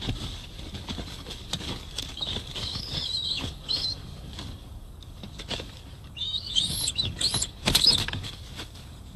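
Bald eagles flapping and shifting about a stick nest, their wingbeats mixing with rustling and knocks of branches. A high, thin, wavering eagle chitter comes about two and a half seconds in, and a few high rising-and-falling piping calls come around six and a half to seven and a half seconds in, the loudest part together with a burst of flapping.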